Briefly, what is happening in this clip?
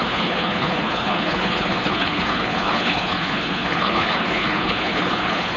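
Excavator's diesel engine running steadily, heard from inside the cab.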